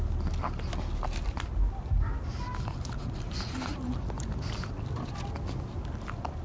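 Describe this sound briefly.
A pug licking and nibbling at a treat held in a person's fingertips: a scatter of small clicks and smacks from its mouth, over a steady low rumble.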